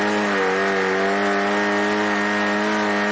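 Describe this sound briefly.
Side-by-side UTV engine running hard at high revs under load on a hill climb. Its pitch dips and recovers a few times.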